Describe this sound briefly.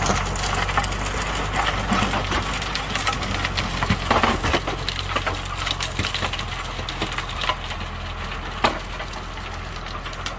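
Tractor diesel engine running steadily while its rear-mounted rotary tiller churns ploughed soil.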